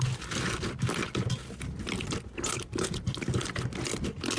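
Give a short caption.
Slime being poked and pressed by fingers, giving quick runs of sticky clicks and pops as air pockets in the slime burst.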